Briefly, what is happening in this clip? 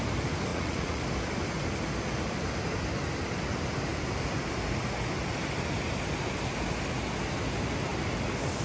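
Mountain stream and small waterfall rushing over rocks: a steady, loud rush of water.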